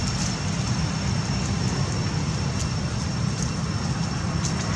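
Steady low rumbling background noise with a thin, constant high-pitched tone over it and a few faint clicks.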